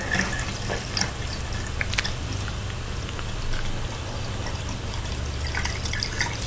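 Water poured slowly from a plastic beaker into a metal tin can, heard only faintly as scattered small drips and splashes.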